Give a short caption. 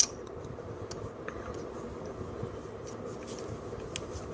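Clicks and taps of a Nikon D5100 DSLR body being handled with gloved hands.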